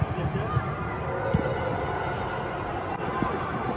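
Echoing noise of a youth football match in an indoor arena: distant shouts of players and spectators over a steady hall hum, with a couple of short knocks from the ball being kicked.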